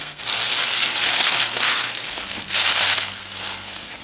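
Thin clear plastic bag crinkling and rustling as hands pull a pair of rubber sandals out of it, in several bursts with the loudest near three seconds in.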